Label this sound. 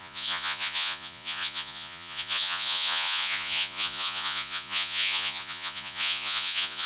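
card pack wrapper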